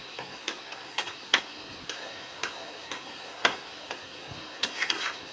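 Spatula tapping and scraping against a metal pan while a block of instant noodles is broken up in simmering water: sharp, irregular clicks, about two a second.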